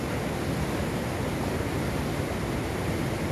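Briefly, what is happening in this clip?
A river rushing steadily, an even hiss with no breaks or distinct events.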